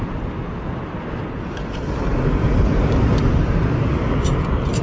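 Wind buffeting the microphone on an exposed clifftop, a steady low rumble that grows louder about two seconds in, with a few faint ticks.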